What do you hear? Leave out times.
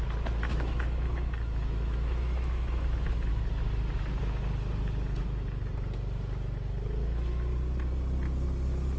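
Motorcycle running steadily under way, with a heavy low rumble of wind on the microphone and scattered rattles and clicks.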